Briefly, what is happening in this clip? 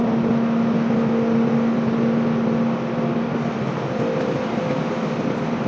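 Steady factory workshop machinery noise.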